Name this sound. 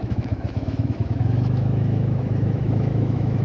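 scooter engine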